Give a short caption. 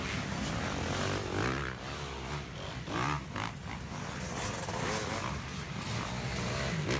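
Several youth mini dirt bikes revving as they pass close by one after another on a dirt woods track, their engines rising and falling in pitch as the riders work the throttle.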